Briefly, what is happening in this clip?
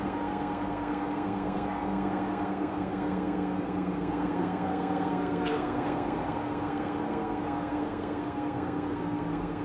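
Inside a Gillig Advantage transit bus under way: its Cummins ISM diesel engine and Voith D864.5 automatic transmission run steadily, giving a constant drone with several held whining tones over road noise.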